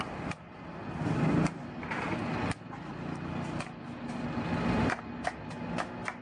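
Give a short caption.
Cleaver chopping a green young coconut on a wooden chopping stump. It is a run of sharp knocks as the blade pares the husk and shell off the white flesh.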